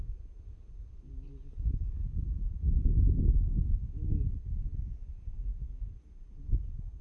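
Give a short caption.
Wind buffeting the microphone in a gusting low rumble, with faint, indistinct voices in the distance and a couple of brief sharp sounds.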